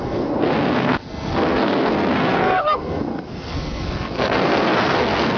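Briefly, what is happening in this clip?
Rushing wind buffeting the microphone during a fast descent along a rope line, rising and falling in gusts.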